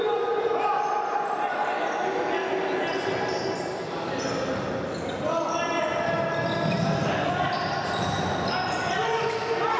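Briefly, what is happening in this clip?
Sound of futsal play on a wooden indoor court: the ball kicked and bouncing, with players shouting, echoing in a large hall.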